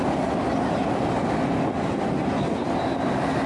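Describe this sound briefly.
Large passenger ferry's engines and machinery running, a steady drone with a couple of steady hum tones in it.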